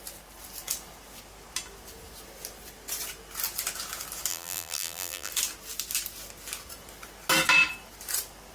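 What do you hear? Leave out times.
Sharp knife cutting into a hard pineapple crown over a stainless steel tray: scattered small clicks and scrapes of the blade on the tough stem and the metal.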